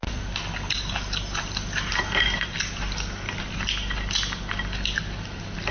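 Short, irregular clicks and crackles of a steamed Boston lobster's shell being pulled apart by hand, with a brief cut-out of all sound about a third of half a second in.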